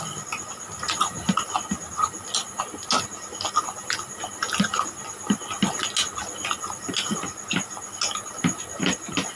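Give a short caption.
Eating sounds.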